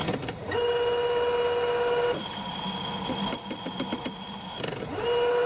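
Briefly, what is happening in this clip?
Metal lathe running, a steady mechanical whine that shifts in pitch and cuts in and out in steps.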